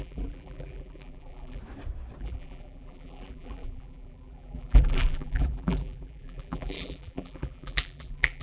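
Close handling noise of a camera being fumbled with: rustling, a loud bump about four and a half seconds in, then three sharp clicks near the end.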